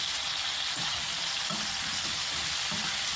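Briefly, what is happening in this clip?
Sliced pumpkin sizzling steadily in hot oil in a non-stick frying pan, stirred with a metal spoon that scrapes and clicks against the pan now and then.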